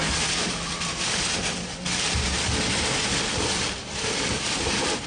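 Thin plastic bag rustling and crinkling as it is handled and pulled over a boat made of plastic water bottles, in irregular stretches with brief pauses.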